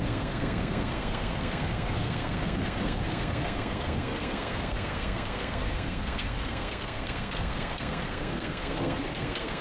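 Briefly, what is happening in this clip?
Steady rain falling in a windy storm.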